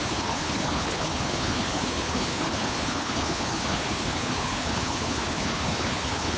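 FlowRider wave machine's pumped sheet of water rushing steadily up its padded slope: a constant loud water roar.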